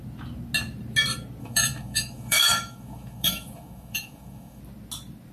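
Metal spoon and fork clinking against a plate while food is cut: about eight sharp clinks, mostly in the first half, the loudest and longest about two and a half seconds in.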